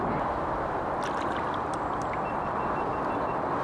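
Steady low background hiss of the open air, with a few faint clicks about a second in.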